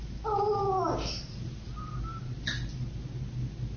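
A toddler's short high-pitched vocal sound, falling slightly in pitch, about half a second in and lasting under a second. A faint click follows near three seconds.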